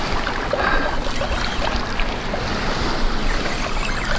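Shallow sea water lapping and sloshing close to the microphone, with a few faint ticks.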